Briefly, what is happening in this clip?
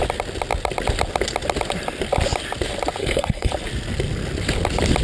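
Helmet-mounted camera on a mountain bike descending a rough dirt trail: a steady rattle of quick clicks and knocks from the bike over bumps, with tyre and wind noise.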